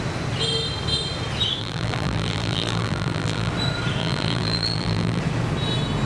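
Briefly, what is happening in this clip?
Steady loud rumbling background noise.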